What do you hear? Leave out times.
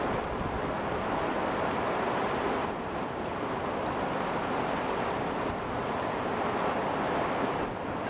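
Rain falling hard onto a wet street and splashing in puddles: a steady, dense hiss.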